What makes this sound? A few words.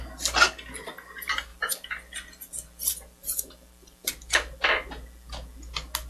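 clicks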